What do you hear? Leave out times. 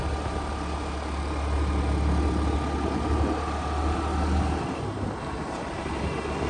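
Small motorbike engine running while riding along a road, the pitch of its whine drifting up and down with the throttle.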